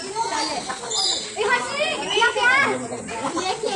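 Children's excited, high-pitched voices and chatter, rising in pitch between about one and three seconds in.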